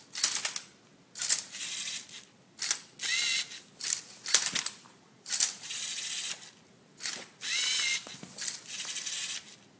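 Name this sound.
robot motor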